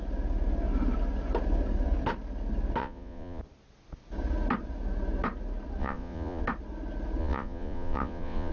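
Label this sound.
adze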